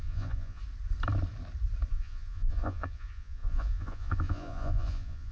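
Footsteps and a few sharp knocks and clicks from carried gear, over a low rumbling handling noise from a body-worn camera.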